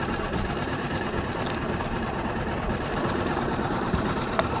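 Small 6 hp tiller outboard motor running steadily at low trolling speed, pushing a small aluminium fishing boat. A single short click near the end.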